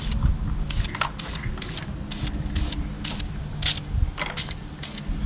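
Aerosol spray-paint can hissing in short repeated bursts, about two a second, over a low steady rumble.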